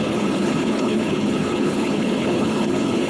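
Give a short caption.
Hand hammer striking a red-hot steel sword blade on an anvil in two runs of quick blows.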